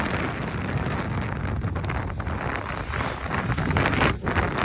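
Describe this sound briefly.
Wind rushing and buffeting over the microphone of a moving motorcycle, with the bike's engine and road noise underneath.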